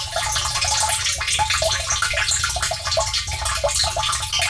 Luttons, UK - water butt filling ...
water butt filling ... dpa 4060s on pegs to Zoom H5 ... one water butt connected to another ...